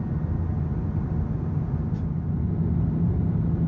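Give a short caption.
Steady cabin noise of a Boeing 777-200ER airliner at cruise.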